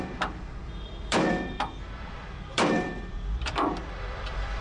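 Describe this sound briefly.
Hammer blows on a hot rivet in a steel truck chassis frame.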